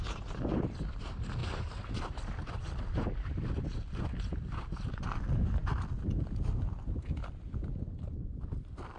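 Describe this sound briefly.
Wind buffeting the microphone on open lake ice, with footsteps crunching on the snowy ice surface.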